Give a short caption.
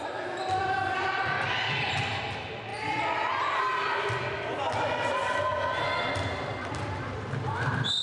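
Indoor basketball game: the ball bouncing on the court floor and players' voices calling and shouting, echoing in a large sports hall.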